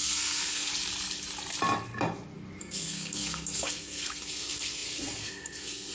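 Water pouring into a stainless steel bowl of split black urad dal, then a hand swishing and rubbing the dal in the water to wash it, fading near the end. A single clunk of metal comes about two seconds in.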